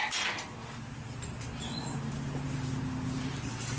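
Metal clinks of a socket and extension going onto a bumper bolt, then a steady low hum that starts about a second in.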